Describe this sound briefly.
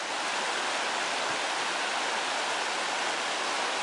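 Rushing water of Yosemite Creek tumbling over boulders below Lower Yosemite Fall.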